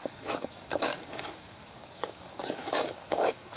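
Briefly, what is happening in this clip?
Steel spoon stirring a thick, nearly dry dried-prawn and mango curry in a pot, scraping and clinking against the pot in quick, irregular strokes.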